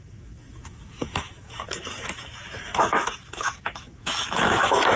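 Pages of a hardcover picture book being turned and handled: mostly quiet at first with a couple of soft taps, then a run of paper rustles in the last second or so.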